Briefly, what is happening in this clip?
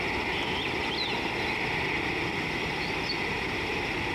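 Steady outdoor ambience: an even hum and hiss, with a few faint, brief bird chirps now and then.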